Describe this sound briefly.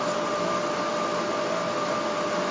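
Electric blower running steadily.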